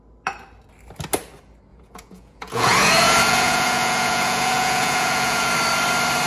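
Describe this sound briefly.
Food processor lid clicking into place.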